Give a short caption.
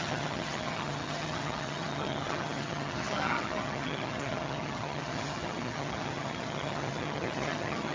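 Several people talking in the background over a steady low hum, in live outdoor sound.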